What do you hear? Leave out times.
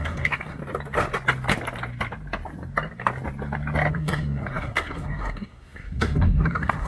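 Jeep Gladiator engine at low crawling speed, its revs rising and falling in short pushes as the truck climbs over loose rock. Rocks crunch and click under the tyres.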